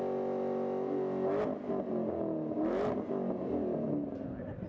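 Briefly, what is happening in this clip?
A 2010 Shelby GT500's supercharged V8 held at steady high revs with the car standing still, its pitch flat for long stretches.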